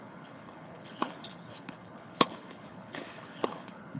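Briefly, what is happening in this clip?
Tennis ball struck by rackets and bouncing on a hard court during a groundstroke rally.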